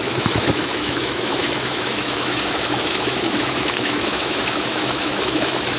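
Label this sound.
rushing water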